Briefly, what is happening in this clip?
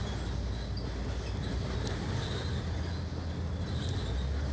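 Scania K310UD double-decker bus heard from its upper deck while driving: a deep diesel engine drone over steady road noise. The drone shifts in level and pitch several times as the bus accelerates and changes gear.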